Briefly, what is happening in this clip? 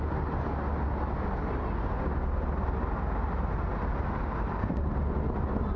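Steady rumbling noise from a camera carried on a moving bicycle: wind buffeting the microphone over street and traffic noise.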